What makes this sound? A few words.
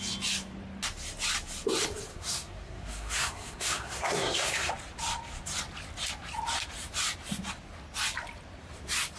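scrubbing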